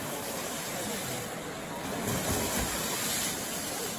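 Steady rushing of river water at a weir.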